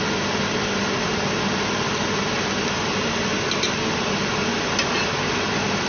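A dosa frying on an oiled cast-iron griddle over a gas burner: a steady sizzle with a low hum under it. A metal spatula clicks lightly against the griddle a couple of times around the middle and once more about five seconds in.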